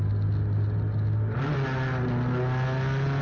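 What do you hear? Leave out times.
Race car engine running at a steady note.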